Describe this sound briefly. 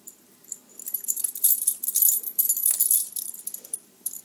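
A Great Dane's metal chain collar and dangling tag jingling in several bursts as the dog moves its head while sniffing along the floor, with scattered soft clicks and taps in between.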